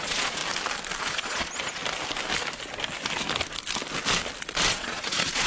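Steady rustling and crackling of leaves and forest undergrowth as plants are pushed aside by hand and dry leaf litter is stepped through.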